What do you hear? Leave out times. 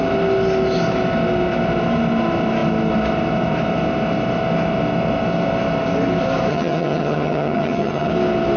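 Inside an electric commuter train slowing into a station.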